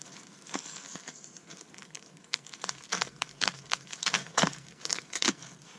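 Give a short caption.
Woven plastic earthbag being slit with a knife and peeled off its dried soil fill: a long irregular run of sharp snaps, crackles and crinkles of the fabric, with a few longer tearing rips.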